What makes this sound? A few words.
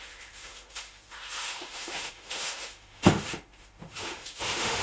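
plastic bag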